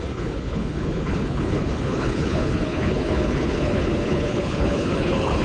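New York City Subway 4 train pulling into an elevated station, its running noise growing steadily louder as it nears. A faint whine comes in about halfway, and a higher steady tone joins near the end.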